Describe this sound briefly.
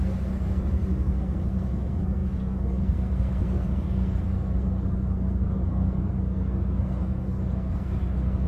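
A steady low engine hum with a deep rumble beneath it, unchanging throughout.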